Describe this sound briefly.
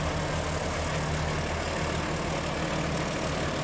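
D13E diesel-electric locomotive running with a steady low engine hum, growing gradually louder as it pulls the train closer.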